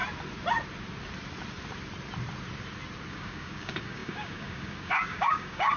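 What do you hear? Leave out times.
Dogs barking in several runs of short barks.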